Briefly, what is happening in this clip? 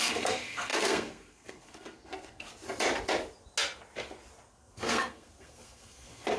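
Scuff pad rubbing on the painted sheet metal of a car's engine bay.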